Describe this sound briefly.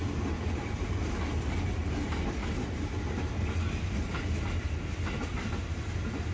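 KRL commuter electric train running past on ballasted track.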